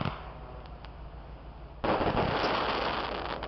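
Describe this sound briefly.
Fireworks going off: a run of about a dozen sharp bangs.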